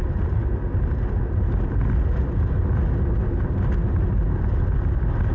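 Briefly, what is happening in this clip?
A car driving along the road: a steady low rumble of road and engine noise.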